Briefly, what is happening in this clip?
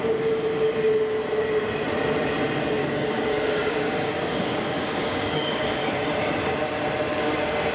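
Freight train of enclosed autorack cars rolling steadily past: a continuous rumble of steel wheels on rail.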